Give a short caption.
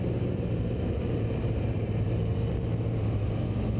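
Rotax 912 four-cylinder boxer aircraft engine, fitted with an AeroInjector, and its propeller running steadily in flight, heard from inside the cockpit with a rush of air noise.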